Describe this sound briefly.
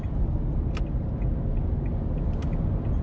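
In-cabin sound of a 2001 Citroën Berlingo's 1.9 turbo-diesel four-cylinder at motorway speed: steady engine drone with road and wind noise. Scattered sharp clicks and knocks come through while it swerves through lane changes.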